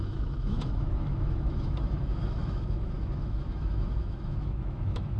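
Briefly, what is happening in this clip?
Vehicle road noise.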